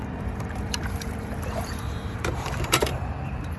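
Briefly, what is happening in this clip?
Steady low hum of a boat's motor under a rushing noise.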